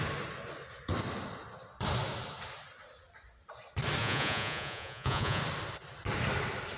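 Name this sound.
basketball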